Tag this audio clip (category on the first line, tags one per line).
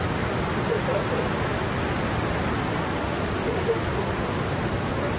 Soundscapes > Urban
nature
cassette
urban
hiss
atmosphere
vintage
lofi
ambience
saturated
noise
fieldrecording
outdoor
degraded
soundscape
park
tape
analog